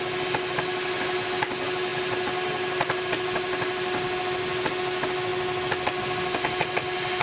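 Yamaha R1 inline-four engine running hard at a steady, held pitch while being run to destruction and smoking, with irregular sharp clicks and knocks over the top.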